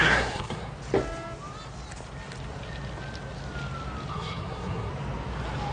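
A siren with a single tone that rises slightly, then falls slowly in pitch, over steady street background noise. It follows a sharp knock about half a second in.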